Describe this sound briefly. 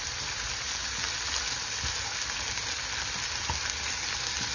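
Chopped onion and tomato paste sizzling in butter in a frying pan over high heat, with a silicone spatula stirring and scraping through it.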